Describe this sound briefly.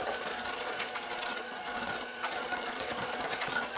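Electric hand mixer running steadily, its beaters whirring through butter, sugar, egg and vanilla in a stainless steel bowl as they are mixed into a batter.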